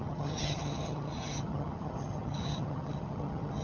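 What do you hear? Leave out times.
Axial SCX24 micro RC rock crawler working slowly over broken clay roof tiles: irregular scraping and clicking of its tyres and chassis on the tile, over a steady low hum.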